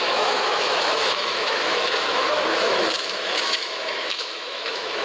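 Ice hockey game sound: steady arena crowd noise with skates scraping the ice and several sharp clacks of sticks and puck.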